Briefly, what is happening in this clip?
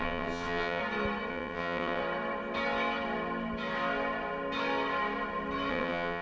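Church bells pealing: several bells struck over and over in steady succession, their tones overlapping and ringing on.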